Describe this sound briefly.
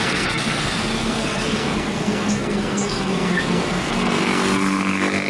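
Motorcycle engine and road traffic heard while riding, over a steady rushing road noise.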